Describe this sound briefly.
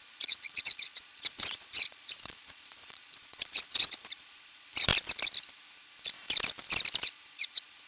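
Irregular small clicks and scratches from desoldering wires off a power supply circuit board: the soldering iron works the solder pads while the bundle of wires is pulled and handled. The sounds come in short clusters with pauses between them.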